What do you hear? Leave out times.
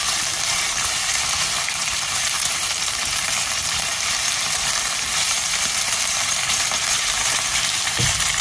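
Raw king prawns sizzling in hot oil with sliced chili in a nonstick frying pan, with scattered light ticks as they are laid in and moved about with a silicone spatula.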